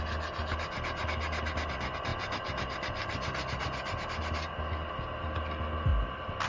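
Hand sanding the housing of a Makita 9500NB angle grinder with 180-grit wet-or-dry sandpaper: quick, even back-and-forth rubbing strokes that stop about two-thirds of the way through, followed by a couple of short knocks near the end.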